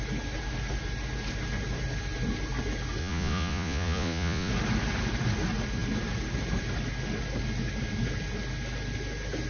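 Koi pond pump running with water flowing through the pipework and filter under a steady low hum, the flow just restored after rubbish was cleared from the pipes.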